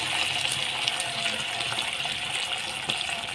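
Chicken curry sizzling in a hot pan as milk and cream are poured into it: a steady hiss with small crackles.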